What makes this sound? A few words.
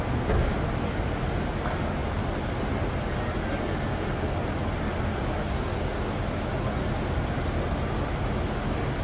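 machinery hum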